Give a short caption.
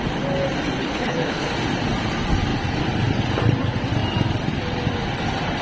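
Steady vehicle and traffic rumble with faint voices mixed in.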